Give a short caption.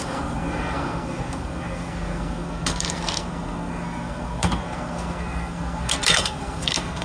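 Irregular sharp clicks and clinks of revolver parts and tools being handled, some in quick clusters, over a steady low hum.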